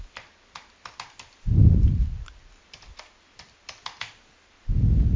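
Typing on a computer keyboard: a quick, uneven run of light key clicks as a word is typed out. Two low, muffled rumbles stand out, about two seconds in and near the end.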